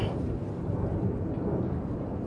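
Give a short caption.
Hard breathing from men straining through push-ups.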